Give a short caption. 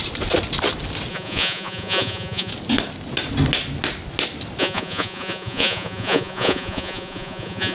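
Cherty mudstone spall being tapped along its edge with a hand-held knapping tool.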